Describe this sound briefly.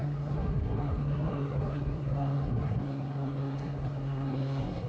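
Steady low machine hum over a low rumble, like a motor running without change.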